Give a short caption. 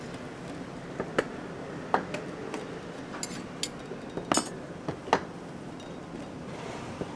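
Street-stall food preparation: scattered sharp clicks and taps of hands and utensils working dough on a steel counter over a steady background hum of traffic.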